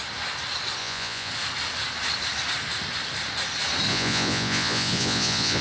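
BNSF intermodal freight train's trailer-on-flatcar cars rolling past, steel wheels running on the rails; the low rumble grows louder about three and a half seconds in.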